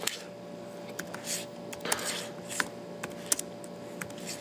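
Irregular clicks and taps from an HP laptop's keyboard and touchpad, with a couple of soft rustles, over a faint steady electrical hum.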